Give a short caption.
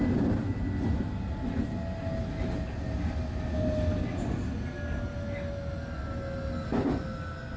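Semboku 9300 series electric train's motors and inverter whining in several tones that fall steadily in pitch as the train slows, with running noise under them.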